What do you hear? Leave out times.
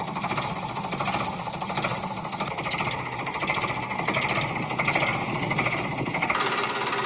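Rapid rattling engine-like chugging for the toy tractors.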